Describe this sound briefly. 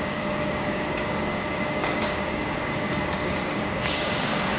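Taiwan Railway E200-class electric locomotive standing at the platform with its equipment running.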